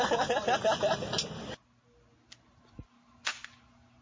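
Voices over the steady rumble of a vehicle cabin, cutting off abruptly under two seconds in. After that it is quiet except for a few sharp clicks and a low thump.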